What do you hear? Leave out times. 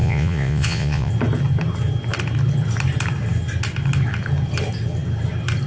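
A cat eating wet tuna-in-jelly cat food fast from a plastic bowl: quick, continuous wet chewing and lapping clicks.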